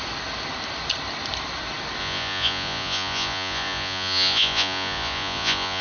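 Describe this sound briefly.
Scattered small clicks and cracks of king crab leg shell being picked apart by hand and snipped with scissors.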